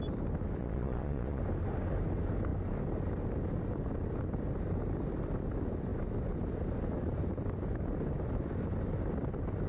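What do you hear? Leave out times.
Wind rushing over the microphone of a moving motorcycle, over the steady hum of its engine at cruising speed.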